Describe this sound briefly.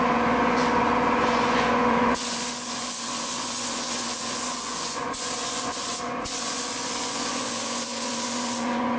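Gravity-feed paint spray gun hissing as it sprays, in long stretches broken by short pauses between passes, over a steady mechanical hum.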